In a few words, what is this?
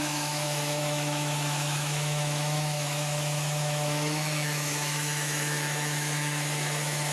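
orbital sander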